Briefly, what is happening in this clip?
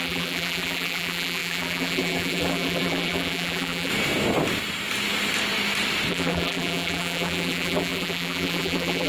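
Steady hum of running machinery, with intermittent knocks and scrapes of marble slabs being lifted and handled.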